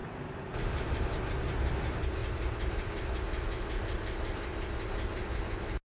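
Industrial sewing machine running, a rapid even ticking over a low hum, starting about half a second in and cutting off abruptly near the end.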